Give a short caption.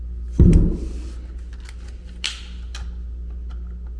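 Scattered clicks and knocks of an ECM blower motor, its metal mounting bracket and hand tools being handled.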